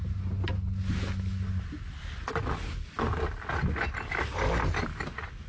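Irregular mechanical clicking and rattling from a baitcasting jigging reel being handled, bunched in the middle. A steady low hum stops about one and a half seconds in.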